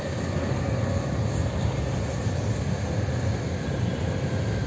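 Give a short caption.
EG2Tv 'Ivolga' electric multiple-unit trains passing on the rails.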